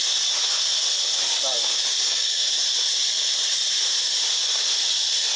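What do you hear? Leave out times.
Steady, high-pitched drone of forest insects.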